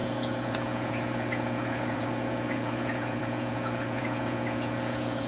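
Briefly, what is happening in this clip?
Aquarium pump running with a steady hum, over faint trickling and bubbling of water.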